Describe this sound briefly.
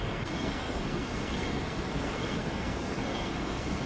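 Running noise inside a moving train carriage.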